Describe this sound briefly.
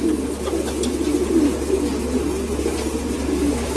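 Racing pigeons cooing, low overlapping coos that run on without a break, over a steady low hum.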